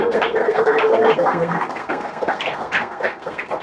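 Audience applauding: dense, overlapping clapping that thins out towards the end.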